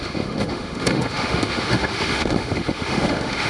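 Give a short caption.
Dog sled running along a snowy trail: a steady scraping hiss of the runners on snow, dotted with frequent small knocks and rattles from the sled, with wind buffeting the microphone.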